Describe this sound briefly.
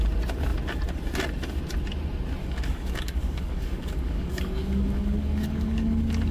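Small clicks and crinkles from a plastic takeout container and taco wrapping being handled while eating, over a low steady rumble inside a car.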